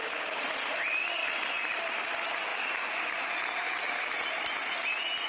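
Crowd applauding: steady, dense clapping from a packed stand. A thin, high held tone rises above it about half a second in and again near the end.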